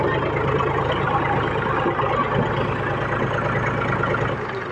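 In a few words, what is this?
tractor engine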